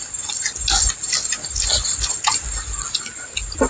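Two puppies eating pieces of cooked duck egg: faint, irregular clicks and smacks of chewing and licking, the loudest near the end.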